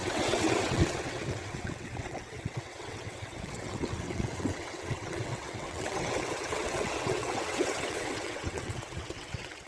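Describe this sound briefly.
Small sea waves lapping and washing over a stony, sandy shore, swelling and ebbing, with wind rumbling on the microphone underneath.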